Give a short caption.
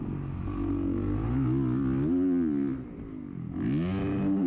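Dirt bike engine ridden hard around a motocross track, revving high and dropping off over and over: the pitch climbs with the throttle and falls away each time it is shut off. For most of it the engine is heard close up from a camera on the bike.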